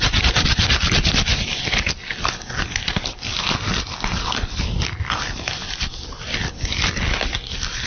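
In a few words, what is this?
gloved hands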